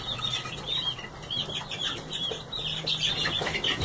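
A flock of Barred Rock chicks peeping continuously: many short, high chirps overlapping without a break.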